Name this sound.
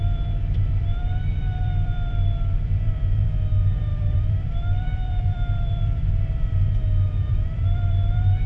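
siren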